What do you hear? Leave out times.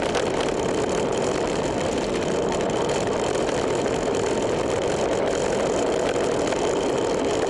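Steady wind rush on a bicycle-mounted camera's microphone as a road bike descends at speed, unbroken throughout.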